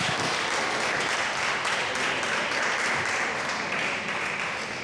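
Audience applauding, easing off near the end.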